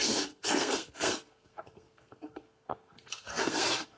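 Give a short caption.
Close-miked eating of a spiced sheep's head.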